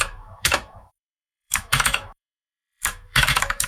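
Computer keyboard being typed on in three quick bursts of keystrokes, with short pauses between them.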